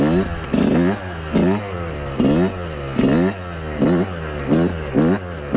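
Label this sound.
motorcycle engine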